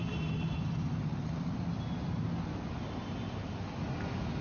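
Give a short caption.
Steady road traffic noise, with a few brief high tones now and then.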